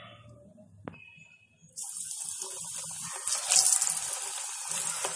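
Onion bhajiya batter dropped into hot oil, sizzling loudly as it deep-fries. The sizzle starts suddenly about one and a half seconds in and is loudest around three and a half seconds in. Before that, a single fritter fries more quietly, with a couple of sharp clicks.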